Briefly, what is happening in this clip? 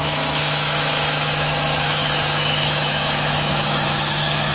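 International Harvester turbocharged diesel tractor engine running hard at a steady pitch under full load, pulling a weight-transfer sled.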